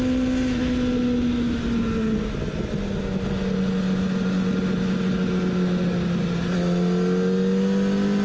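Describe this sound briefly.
Kawasaki ZX-7R's inline-four engine running hard at high revs, with wind rush over the rider's-eye microphone.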